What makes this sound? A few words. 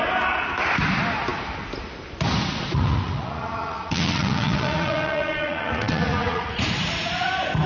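volleyball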